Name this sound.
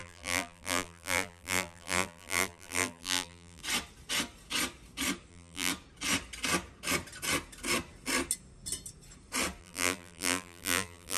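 hand tool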